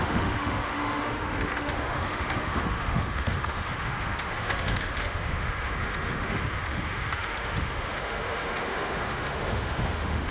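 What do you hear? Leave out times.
Wind buffeting the microphone on a moving bicycle, a steady low rumble with scattered faint ticks and rattles.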